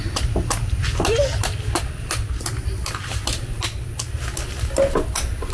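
Machete chopping at the fibrous husk of a coconut held in the hand: a quick, uneven run of sharp blade strikes, about three a second.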